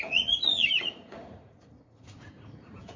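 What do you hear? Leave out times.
Oriental magpie-robin singing.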